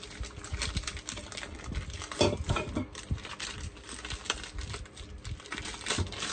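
Plastic bag of frozen corn on the cob crinkling as the frozen pieces are shaken and pulled out and dropped into a stainless steel pot, with scattered knocks and clicks as they land.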